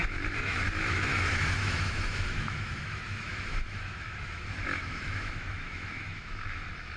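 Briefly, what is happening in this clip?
Honda CRF450 single-cylinder four-stroke motocross engine under riding load, heard from a helmet-mounted camera. Its note rises and falls repeatedly as the throttle is opened and shut through the track's jumps and corners.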